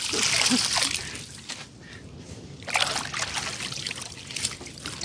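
Water splashing and trickling in bursts, loudest about half a second in and again around two and a half seconds in, as a gill net is paid out over the side of a boat.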